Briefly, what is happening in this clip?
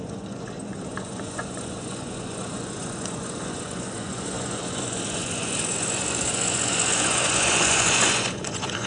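Mehano HO-scale model steam locomotive running along the track, its electric motor and gears whirring steadily with a high whine. There are a few sharp clicks.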